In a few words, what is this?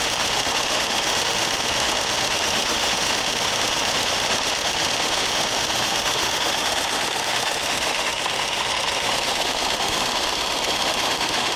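engine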